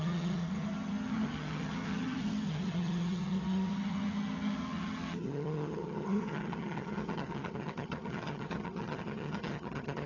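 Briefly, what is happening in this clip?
Twin-turbo Toyota MR2 drag car's engine revving hard again and again.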